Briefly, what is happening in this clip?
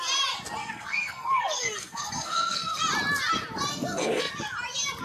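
Several children shouting and chattering over one another, high voices overlapping throughout with no clear words.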